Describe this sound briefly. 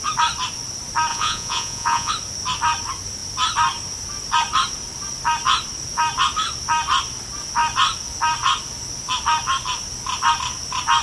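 A chorus of frogs.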